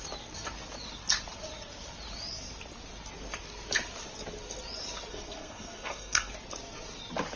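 A person eating: chewing with wet mouth clicks and smacks, a sharp click every couple of seconds.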